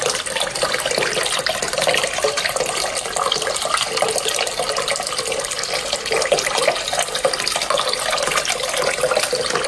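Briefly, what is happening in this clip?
Water from a small submersible fountain pump's jet falling back into a basin of water: a steady splashing and trickling.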